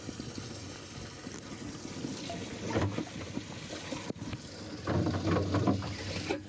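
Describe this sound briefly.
Water rushing and splashing in a bass boat's livewell, steady for most of the time.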